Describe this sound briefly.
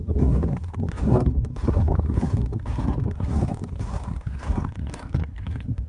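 Footsteps crunching on snow, with irregular crunches and scuffs over a steady low rumble of wind on the microphone.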